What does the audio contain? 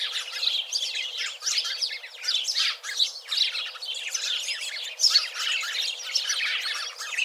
Sound effects > Animals
flock of sparrows 1
Flock of sparrows chirping. Location: Poland Time: November 2025 Recorder: Zoom H6 - SGH-6 Shotgun Mic Capsule
flock, tweeting, birds, chirping, sparrow